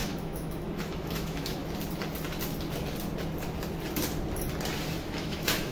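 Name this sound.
food handling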